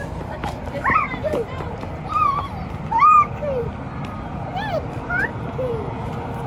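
Domestic cat meowing repeatedly: about eight short meows, each rising and falling in pitch, with the loudest about three seconds in.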